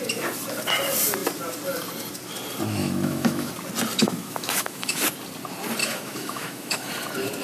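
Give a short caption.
Dumeril's monitor swallowing a mouthful of ground-turkey mash: scattered small wet clicks and smacks of the jaws.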